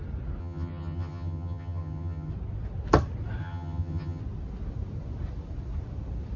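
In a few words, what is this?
knife impact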